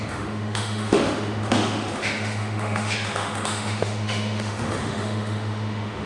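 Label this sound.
table tennis ball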